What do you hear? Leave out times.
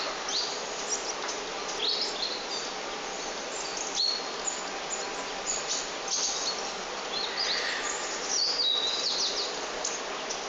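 Birds chirping: many short, high chirps scattered throughout, over a steady low background hum.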